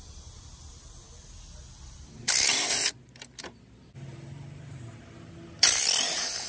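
Cordless impact wrench with a 17 mm socket running in two short bursts, each just under a second, about three and a half seconds apart, as it breaks loose and backs out the brake caliper bracket bolts.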